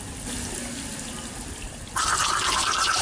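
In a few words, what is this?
toothbrush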